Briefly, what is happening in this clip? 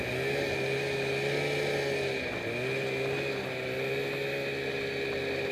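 Snowmobile engine running under way through snow, its pitch climbing and dropping again and again as the throttle is opened and eased off.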